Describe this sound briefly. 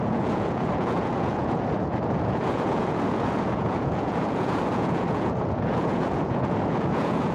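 Wind buffeting the microphone: a steady rumbling rush.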